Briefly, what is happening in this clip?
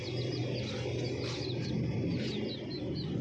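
Young chicks peeping.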